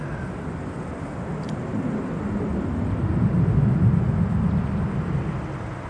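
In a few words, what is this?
diesel locomotive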